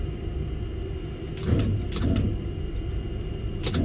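Steady low rumble of a tower crane heard from inside its cab, with short bursts of noise about two seconds and three and a half seconds in.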